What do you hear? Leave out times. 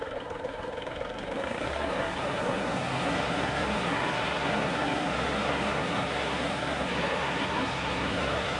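John Deere 3520 compact tractor's diesel engine starting and catching at once, idling.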